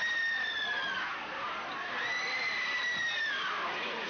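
A crowd in uproar just after a shooting, a loud jumble of voices with two long, high-pitched screams, each about a second and a half long, trailing off at the end.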